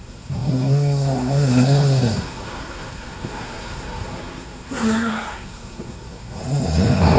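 A man snoring: a long, pitched, droning snore about half a second in, a short snore around the middle, and a rougher, rattling snore near the end.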